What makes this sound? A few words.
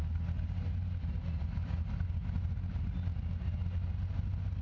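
vehicle engine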